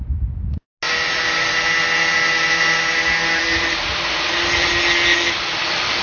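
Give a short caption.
Hand-held angle grinder running at full speed with a loud, steady whine and hiss.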